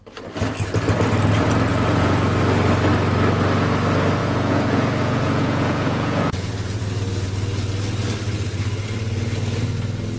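Old rotary push lawn mower's small gasoline engine starting up about half a second in and then running steadily. Its carburetor has freshly been drained of water. The sound drops suddenly in level about six and a half seconds in, with the engine still running.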